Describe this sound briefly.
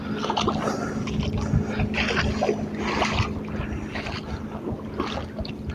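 Small waves lapping and splashing at the lake's edge in irregular bursts, over a faint steady low hum.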